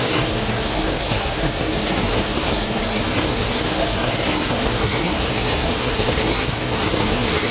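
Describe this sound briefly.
Small mountain stream cascading over mossy rocks into a pool: a steady, unbroken rush of flowing water.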